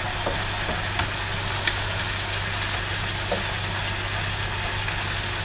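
Bacon, mushrooms and tomato halves frying in a pan, with a steady sizzle, as a slotted spatula stirs them through a sauce, giving a few light scrapes and taps against the pan.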